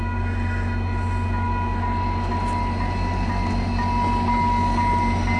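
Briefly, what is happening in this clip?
VIA Rail F40PH-2 diesel locomotive and its passenger cars passing close by.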